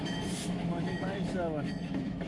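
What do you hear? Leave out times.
CSX diesel freight locomotives and cars rolling past close by, engines and wheels loud.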